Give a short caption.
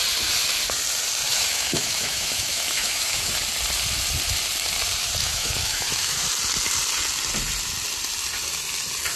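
Pork belly and sausages sizzling on a hot flat steel griddle plate, a steady hiss of frying fat, with a few light clicks of metal tongs against the plate.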